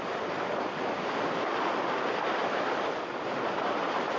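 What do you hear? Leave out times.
Wind rushing over the microphone of a camera carried aboard a Multiplex EasyStar RC model plane in flight.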